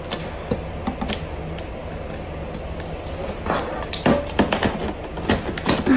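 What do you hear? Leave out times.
Scattered light clicks and taps of fingers and long nails handling a cylindrical package, working at its lid and reaching inside.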